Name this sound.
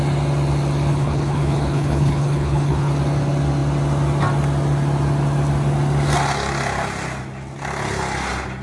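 wood chipper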